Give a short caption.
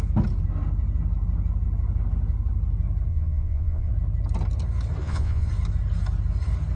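1972 Dodge Charger's engine rumbling steadily while cruising at low speed, heard from inside the cabin.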